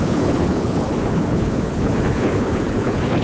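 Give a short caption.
Wind buffeting the microphone over sea waves breaking and washing onto a pebble beach.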